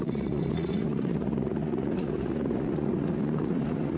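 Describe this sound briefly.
Tractor engine running steadily under load while ploughing.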